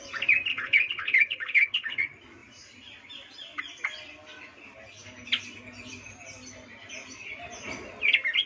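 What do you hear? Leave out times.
Yellow-vented bulbul singing.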